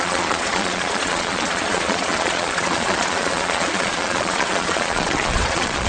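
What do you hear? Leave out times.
Small river running over a shallow riffle: a steady rush of water.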